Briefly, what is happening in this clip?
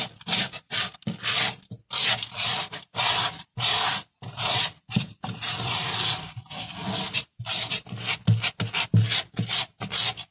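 Granular aquarium soil being spread over the tank bottom.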